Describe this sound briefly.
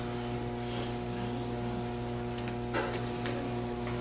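Steady electrical mains hum with a few faint scattered clicks and knocks.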